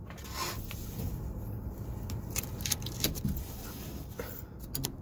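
Handling noise of a camera phone being moved and set in place: scuffing and rubbing with several scattered light clicks and knocks.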